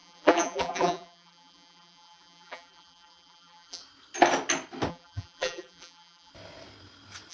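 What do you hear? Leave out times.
Kitchen clatter of dishes, pots and utensils being handled: scattered knocks and clinks in irregular clusters.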